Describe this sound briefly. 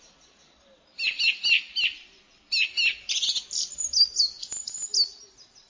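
A songbird singing in short, varied phrases of chirps, trills and whistled notes, some sweeping upward, broken by brief pauses.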